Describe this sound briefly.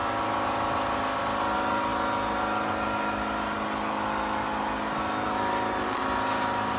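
Pressure-washer lance spraying water onto concrete-crusted truck chassis, a steady hiss over a constant machine hum.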